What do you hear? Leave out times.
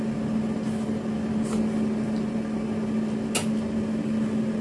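Steady mechanical hum with a few light clicks.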